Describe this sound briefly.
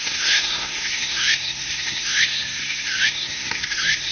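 Outdoor ambience.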